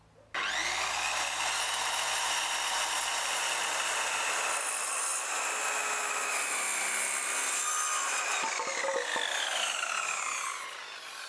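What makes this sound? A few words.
circular saw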